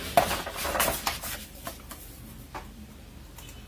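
A stiff paper pattern sheet being picked up and turned over on a worktable: rustling with light taps and clicks, mostly in the first couple of seconds.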